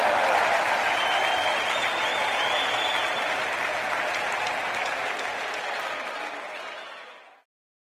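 Ice hockey crowd applauding in the arena, dying away over the last seconds and cutting off abruptly just before the end.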